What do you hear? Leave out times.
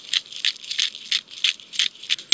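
Rapid, even rasping strokes of cheese being grated and black pepper being ground over a bowl of raw eggs.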